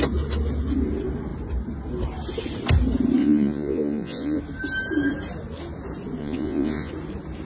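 Domestic fancy pigeons cooing, many low coos overlapping one after another, with a sharp click about two and a half seconds in.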